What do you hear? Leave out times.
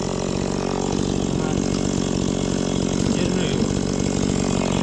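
Mikatsu outboard motor running under way with wind and water noise.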